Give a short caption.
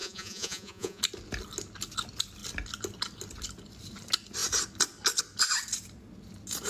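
Close-miked chewing and biting on cooked pork rib pieces, as meat is gnawed from the bone: a dense, irregular run of sharp clicks.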